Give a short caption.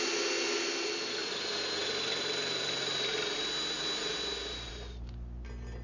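Cordless drill boring a hole through a metal plate: a short blip.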